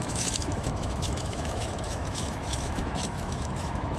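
A just-landed bluefish flopping on concrete, making quick, irregular slaps and taps several times a second, over a steady low rumble of wind and water.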